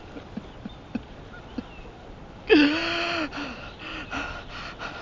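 A man weeping: soft, broken sobbing breaths, then about halfway through a loud, strained cry with a gasp, trailing off into ragged breathing.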